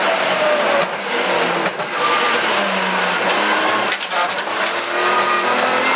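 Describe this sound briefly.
Rally car engine heard from inside the cockpit at full effort on a stage.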